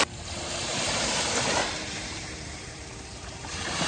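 Small waves washing onto a sandy beach: a steady rushing hiss of surf, louder for a moment at the start before it drops suddenly.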